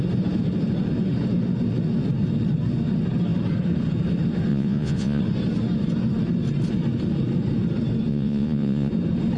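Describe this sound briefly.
Vintage 1909 ASEA tram running on its rails: a steady low rumble of wheels and motor, with a few faint sharp ticks.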